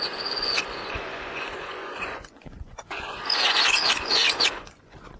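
Milling machine spindle running with a 29/64 in. twist drill cutting into a steel vise jaw, drilling the tap-drill hole for a 1/2-20 thread. The cutting gets louder and harsher about three and a half seconds in and stops about a second later.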